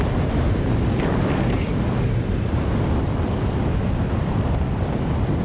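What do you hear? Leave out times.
Wind buffeting the microphone of a camera carried by a downhill skier, a loud steady rush, with skis scraping over the snow and a few sharper scrapes on turns.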